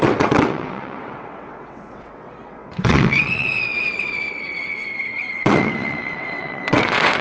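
Aerial fireworks shot at close range: a quick run of sharp crackling pops at the start, then a loud bang followed by a long whistle that sinks slightly in pitch. A single sharp burst bang comes about five and a half seconds in, and another bang with a short crackle near the end.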